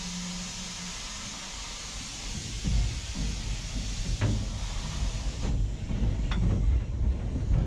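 Steam locomotive giving off a loud, steady hiss of steam that cuts off suddenly about five and a half seconds in. From about two and a half seconds in, a low rumble with a few sharp knocks and clanks.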